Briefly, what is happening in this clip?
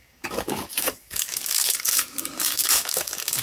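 Trading cards being laid down with light clicks.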